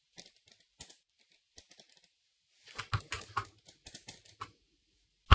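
Computer keyboard typing in short bursts: a few scattered keystrokes, then a quicker run of keys about three seconds in, and one louder click near the end.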